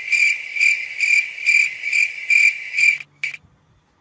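Cricket chirping: a high, steady trill pulsing about twice a second, which stops about three seconds in and is followed by one short chirp.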